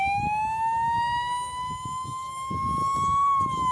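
Fire engine siren wailing, its single tone climbing slowly and then starting to fall near the end, with low rumbling noise beneath.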